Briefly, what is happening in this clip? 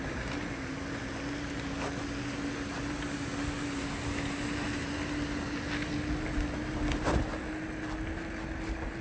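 An e-bike's electric motor whining steadily while riding, the whine slowly rising in pitch as the bike gathers speed, over road and wind noise.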